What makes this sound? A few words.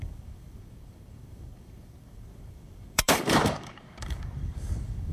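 rifle shot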